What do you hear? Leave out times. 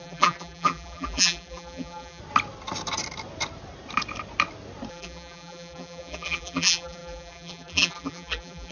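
Budgerigar with its head in a nest-box entrance, feeding its incubating mate inside: irregular soft clicks and taps of the beak, with a few sharper clicks.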